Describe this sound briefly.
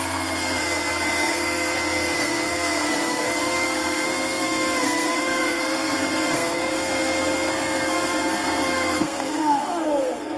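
Chainsaw mounted upright in a cutoff table, running steadily at high speed as its bar cuts through a block of ice.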